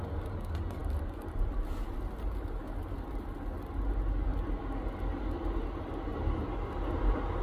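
Road traffic: a steady low rumble of passing cars' engines and tyres, growing louder toward the end as a car approaches.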